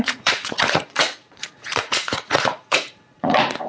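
Tarot cards being handled and laid out on a table: a quick series of sharp snaps and flicks as cards are drawn from the deck and put down. A brief murmured voice comes in near the end.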